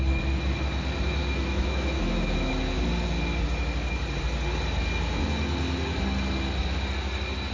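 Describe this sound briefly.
A 2007 BMW E91 wagon built as an M3 starting up cold and settling into an idle, with a steady high whine over the engine note.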